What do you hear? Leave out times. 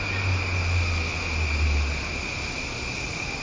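Train on a station platform.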